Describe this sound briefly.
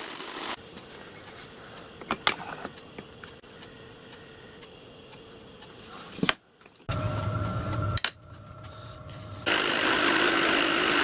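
Vertical milling machine cutting a steel plate: a steady, loud metal-cutting noise with a high whine over it, broken off and resumed several times.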